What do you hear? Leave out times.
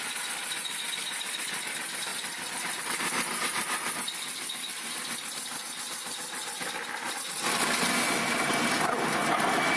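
TYS800 wood shaving machine running with a steady, hissy mechanical noise.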